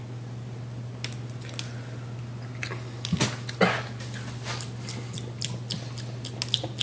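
A person chewing a soft chocolate whoopie pie with the mouth close to the microphone: scattered small wet clicks and smacks, with two louder ones about three and a half and four seconds in.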